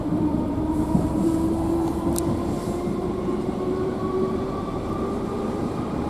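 Inside a Class 313 electric multiple unit gathering speed: a steady rumble of wheels on rail, with a motor whine whose pitch rises slowly as the train accelerates. A single sharp click sounds about two and a half seconds in.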